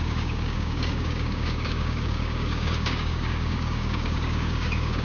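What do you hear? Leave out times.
Tractor engine running steadily as it pulls a McCormick-Deering grain binder cutting wheat.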